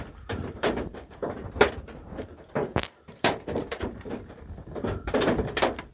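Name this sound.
hail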